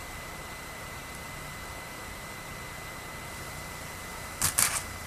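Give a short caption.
Scattered small clicks and light knocks from hands working hair and pins close to the microphone.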